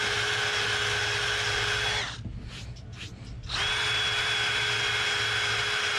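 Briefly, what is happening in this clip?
Cordless drill spinning a wire wheel brush against fresh concrete to scrub out initials pressed into the surface: a steady motor whine over a scraping rasp.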